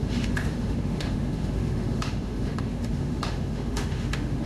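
Metal spoon stirring prawns in a sour cream sauce in a non-stick frying pan, knocking and scraping against the pan in irregular clicks, one or two a second, as the sauce cooks on the stove. A steady low rumble runs underneath.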